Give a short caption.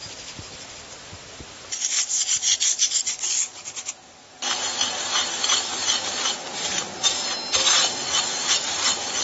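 A wire whisk stirring dry flour mixture in a ceramic bowl, making a faint, quick, scratchy rubbing.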